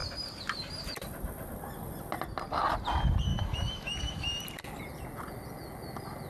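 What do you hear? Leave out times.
Small birds chirping in repeated runs of quick high notes.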